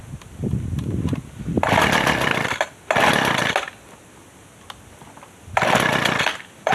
Sound effects > Other mechanisms, engines, machines
Poorly running hedge trimmer. Recorded with my phone.